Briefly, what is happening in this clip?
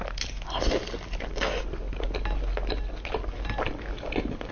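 Close-miked eating: a person biting and chewing pieces of food from a bowl of soup, with many wet mouth clicks and crunches.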